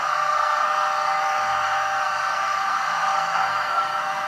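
Sound-fitted model Class 20 diesel locomotives idling: the DCC decoders play a recorded English Electric diesel idle through the models' small speakers, a steady hum of many tones with little bass. A brief falling tone comes about three and a half seconds in.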